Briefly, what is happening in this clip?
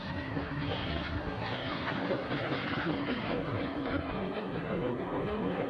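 Narrow-gauge steam train passing close by, its wagons clattering over the rail joints.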